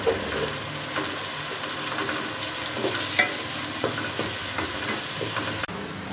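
Chopped onions sizzling as they fry in hot ghee in an aluminium pot, being browned. A wooden spatula stirs them, with short scrapes and taps against the pot now and then over the steady sizzle.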